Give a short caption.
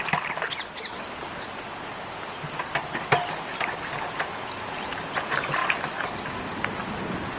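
Water splashing and sloshing in a steel basin as hands rub and rinse a whole chicken, with many short splashes and drips.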